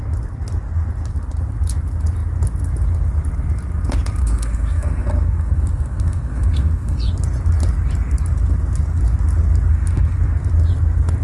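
Wood fire crackling, with sharp pops scattered through it over a steady low rumble.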